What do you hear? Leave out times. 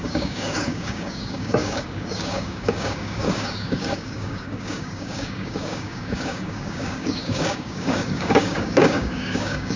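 Fingers smearing thick gram-flour batter over a colocasia leaf on a metal surface.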